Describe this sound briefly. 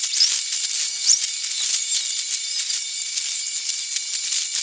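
Dock and machinery sound sped up many times over by time-lapse, turned into a steady high hiss full of rapid crackling clicks, with faint thin whistling tones that come and go.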